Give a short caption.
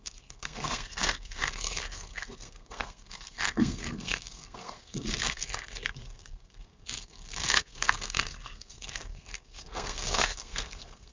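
Hands crushing and rubbing a heap of dry soap shavings.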